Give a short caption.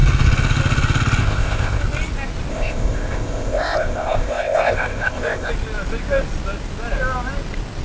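Dirt bike engine revving under load on a steep, loose dirt climb.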